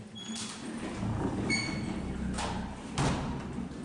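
A door being opened and closed, with thuds and knocks from carried gear. There are two short high squeaks early on and two sharp bangs in the second half.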